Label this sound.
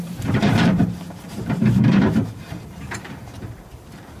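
handling noise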